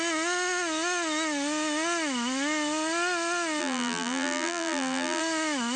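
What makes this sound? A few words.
chainsaw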